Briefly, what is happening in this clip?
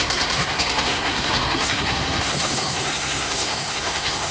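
Stationary diesel engine powering a bandsaw sawmill, running steadily with a fast, even beat and a constant hiss over it.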